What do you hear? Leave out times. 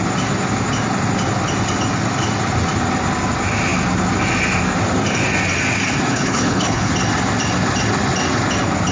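Diesel truck engine running steadily, powering the hydraulic knuckle-boom crane mounted on the truck while the boom is moved.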